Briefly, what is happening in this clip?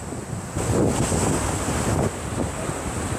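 Sea surf breaking and washing up a sandy shore, swelling and easing, with wind buffeting the microphone.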